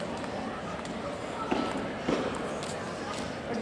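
Wrestling-room ambience with faint indistinct voices and two dull thumps from the wrestlers' feet and bodies on the mat, about one and a half seconds in and again half a second later, then a loud shout near the end.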